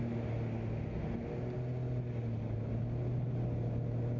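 Extra 300 aerobatic plane's Lycoming six-cylinder engine and propeller droning steadily in flight, with a brief wobble in the tone about a second in.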